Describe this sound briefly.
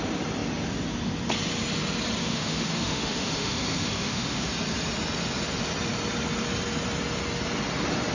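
QBBBJ-2000 mattress edge-trimming overlock sewing machine running steadily, stitching and trimming the edge of a quilted mattress panel.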